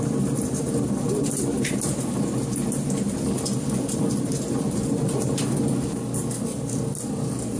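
Logs burning in a fireplace: a steady low rumble of flames with frequent, irregular sharp crackles and pops, the loudest pop about two seconds in.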